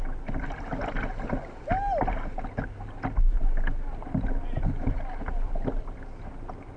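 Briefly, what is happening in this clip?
Kayak paddle strokes splashing in river water, with the rush of moving whitewater around the boat.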